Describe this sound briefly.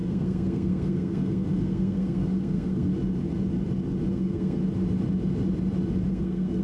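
Boeing 737-800 taxiing, heard from inside the cabin: a steady hum from its CFM56-7B engines at taxi power.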